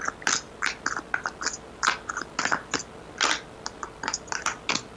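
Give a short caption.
Tarot cards being handled and laid out.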